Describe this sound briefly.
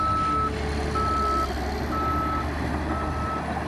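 Heavy earthmoving machine's diesel engine running steadily.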